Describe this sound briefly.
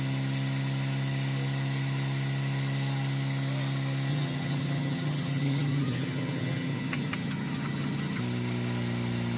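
Portable fire pump's engine running steadily at high speed while it pumps water to the attack lines.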